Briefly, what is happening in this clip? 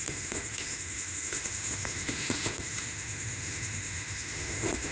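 Insects chirring steadily in a fast, even trill.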